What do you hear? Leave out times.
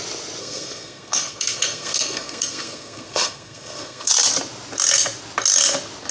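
Hand socket ratchet clicking as it backs out the E10 bolts of a coolant housing. A few scattered strokes come first and a short lull follows.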